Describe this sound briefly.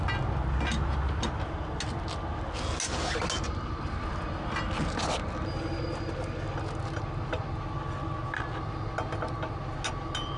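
Metal clanks and clicks of hand tools and tow-dolly hardware as a blown tow-dolly tire is being removed with a four-way lug wrench.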